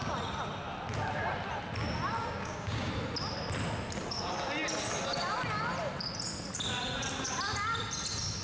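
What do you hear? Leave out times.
Basketball game on a hardwood court in a large echoing sports hall.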